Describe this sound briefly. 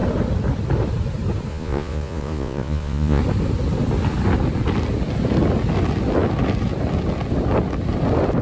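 Strong gusting wind buffeting the microphone over the rush of heavy storm surf breaking on the shore.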